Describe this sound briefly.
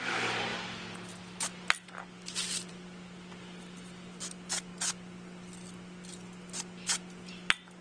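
Aerosol spray can of matte black paint sprayed onto an alternator pulley in many short bursts.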